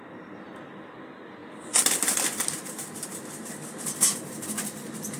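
Hooded crow flapping its wings as it takes off from a windowsill: a sudden loud burst of wing beats a little over one and a half seconds in, followed by a run of quicker flutters and rustling.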